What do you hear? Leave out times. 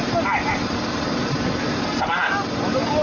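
People talking.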